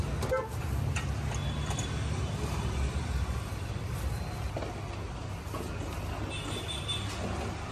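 Road traffic noise: a steady low rumble of passing vehicles, with one brief sharp sound about half a second in.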